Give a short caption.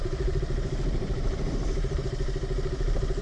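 Motorcycle engine running at a low, steady pace while the bike rolls down a bumpy dirt trail.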